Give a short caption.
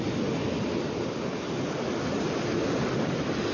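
Ocean surf washing onto a beach, with wind on the microphone.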